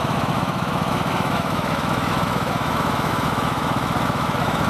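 John Deere riding lawn tractor's small engine running steadily at close range, a fast even chug, as the tractor pulls a float trailer at walking pace.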